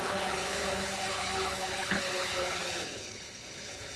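Quadcopter drone's rotors buzzing at a steady pitch, with one sharp knock about two seconds in. The buzz dies away about three seconds in.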